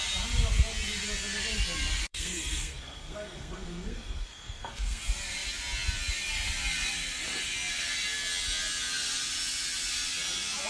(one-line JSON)
{"title": "Eichenstraße, Elsdorf, Deutschland - Werkstattgeräusche", "date": "2019-07-20 13:00:00", "description": "Werkstattgeräusche. Eine Flex in Verwendung in der Werkstatt des Lüttenshoff", "latitude": "53.27", "longitude": "9.40", "altitude": "35", "timezone": "Europe/Berlin"}